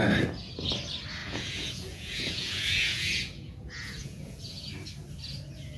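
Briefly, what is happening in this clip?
Birds chirping and calling throughout over the rustle of wheat straw being shaken out of a sack onto a heap.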